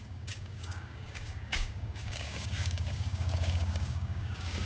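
Plastic bags rustling and bundles bumping as luggage is pushed into a packed car's rear cargo area, with a few sharp rustles and knocks in the first two seconds. Underneath is a low steady rumble that swells about three seconds in.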